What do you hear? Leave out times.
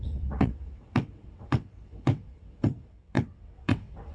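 Hammer striking the top of a wooden stake, driving it into the ground.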